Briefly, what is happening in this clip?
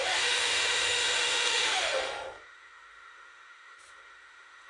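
Small metal lathe running, its motor and gearing giving a steady whine as it turns a rod held in a three-jaw chuck.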